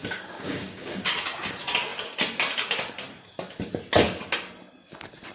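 Irregular handling noise from a steel smoker's metal fittings: rustling, light clinks and knocks as a wire hook is fiddled with, with a couple of sharper clicks about two-thirds of the way in.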